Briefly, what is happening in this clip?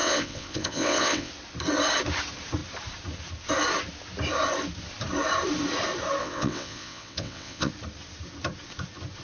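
Lubricated quarter-inch BSP hand tap cutting a thread into a brass door knob, turned with a bar tap wrench.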